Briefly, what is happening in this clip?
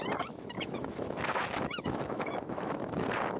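Wind buffeting the microphone of a hand-held camera, with rubbing and knocking handling noise as it is carried along on a walk.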